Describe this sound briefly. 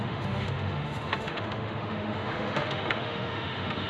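Vehicle engine running at idle with a few sharp clicks.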